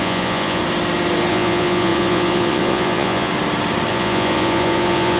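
315-ton hydraulic metal scrap baler running, its power unit giving a steady hum with a constant low tone over mechanical noise.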